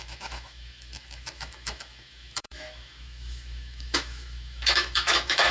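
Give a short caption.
A chalk marker pen scratching quick strokes on fabric.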